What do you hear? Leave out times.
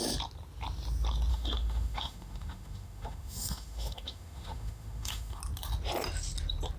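Close-miked eating of bakso aci with noodles in broth: chewing and slurping, with many short sharp clicks of metal spoons against a ceramic bowl.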